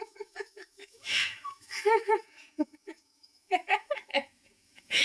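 A small child giggling and squealing in short, separate bursts, with brief breathy laughs between quiet gaps.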